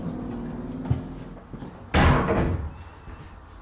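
Interior door being opened: a light click about a second in, then a louder knock about two seconds in as the door swings open.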